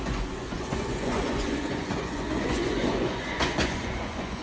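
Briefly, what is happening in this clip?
Meitetsu 3300 series electric train pulling out of the station and gathering speed. Its motor whine rises in pitch and the sound grows louder as the cars pass close by, with wheel noise and a few sharp knocks.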